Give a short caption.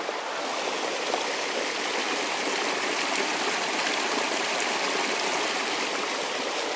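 Running water of a stream rushing steadily, a constant dense hiss that swells and eases slightly.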